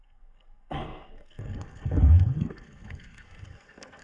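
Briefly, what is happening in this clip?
Water sounds of a spearfisher at the sea surface and diving.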